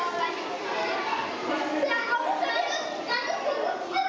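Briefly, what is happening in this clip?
Many children's voices talking and calling out over one another in a steady chatter.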